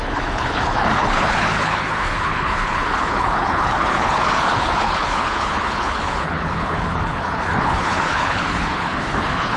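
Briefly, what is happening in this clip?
Road traffic on a wet road.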